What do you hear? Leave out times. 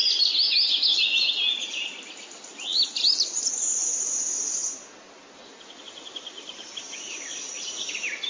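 Several birds chirping and singing in quick, rising and falling calls, with a high trilling note now and then.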